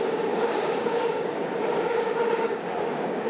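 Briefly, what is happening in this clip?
Tram running along the track: a steady noise of wheels on rails, with a few faint clicks here and there.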